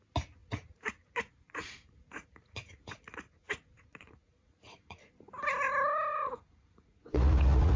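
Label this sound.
cat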